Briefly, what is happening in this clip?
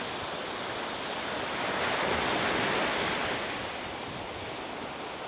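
Sea waves and wind.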